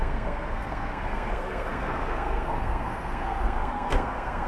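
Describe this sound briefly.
Steady traffic noise from a busy multi-lane city road.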